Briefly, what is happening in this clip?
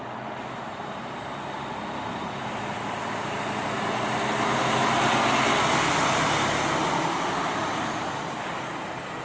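Fire engines responding.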